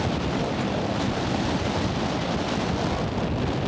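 Loud wind buffeting the camcorder microphone: a continuous low, flickering rumble.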